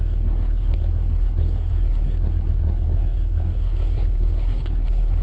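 Class N2 rally car's engine idling while stationary, heard inside the stripped cabin as a steady low rumble.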